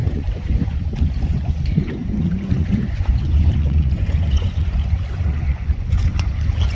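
Wind buffeting the microphone outdoors, giving a low, uneven rumble.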